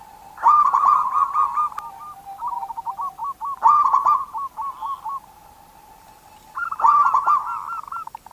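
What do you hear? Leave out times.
Zebra dove (perkutut) singing in a cage.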